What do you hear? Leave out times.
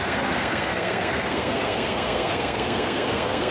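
Shallow mountain stream rushing over rocks and small cascades: a steady, even noise of running water.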